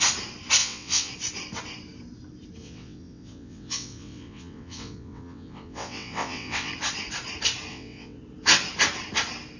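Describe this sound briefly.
Small parts of a disassembled Timemore Chestnut C3 ESP hand coffee grinder clicking and tapping as they are handled and set down, in scattered runs of sharp clicks.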